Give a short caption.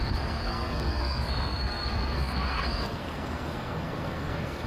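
Passenger train rolling past on the rail viaduct.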